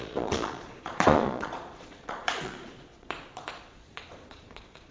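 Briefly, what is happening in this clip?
Table tennis ball clicking against the bats and the table: a run of sharp, irregular ticks through a rally.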